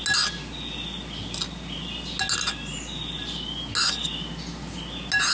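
Metal spoon and fork clinking and scraping against a ceramic plate while tossing shredded green mango salad, in four short bursts a second or so apart over a faint background.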